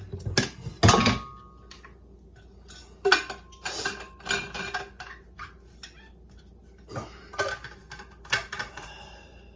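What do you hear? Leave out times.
Coffee poured from a glass carafe into a stainless-steel thermos, its pitch rising slowly as the flask fills, among clinks and knocks of the metal flask and carafe being handled.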